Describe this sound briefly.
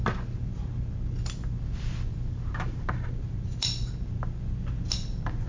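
Sewing scissors snipping through leftover quilt binding ends: four sharp snips.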